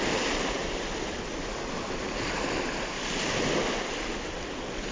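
Small ocean waves breaking and washing up a sandy beach, with wind buffeting the microphone.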